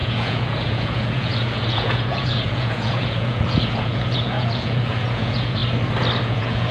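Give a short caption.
Water splashing from a person swimming in a pool, with many small splashes, over a steady low hum.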